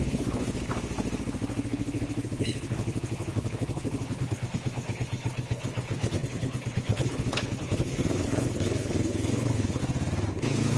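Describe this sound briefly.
1981 Suzuki GS450L's parallel-twin engine, freshly brought back to running after about ten years unused.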